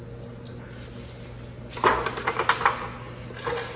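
Kitchen handling noises: a mixing bowl being tipped and knocked against a foil baking pan, giving a quick run of short knocks and scrapes about halfway through and a couple more near the end, over a steady low hum.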